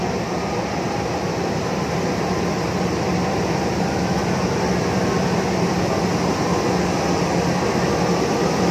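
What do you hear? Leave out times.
Diesel shunting locomotive running close by on the station track, a steady engine drone that grows gradually louder as it moves.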